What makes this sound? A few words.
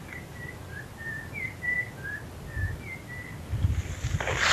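bird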